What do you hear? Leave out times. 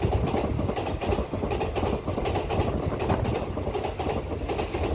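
Express passenger train running through a station at speed behind an electric locomotive. The coaches pass close by, a loud steady rush with a rapid clatter of wheels over the rails.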